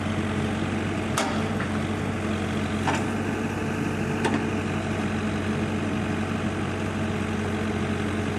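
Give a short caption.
Komatsu WB140-2 backhoe loader's diesel engine running steadily while the backhoe arm digs, with a few short sharp knocks from the bucket and arm working the dirt.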